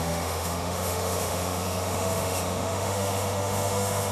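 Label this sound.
brush cutter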